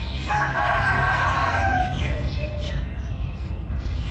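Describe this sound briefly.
Birds chirping and calling throughout.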